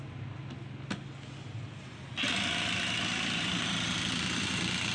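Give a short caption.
Electric impact wrench rattling on an alternator's pulley nut.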